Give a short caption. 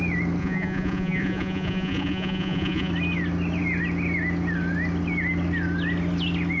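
Birds chirping and whistling in many short sliding calls.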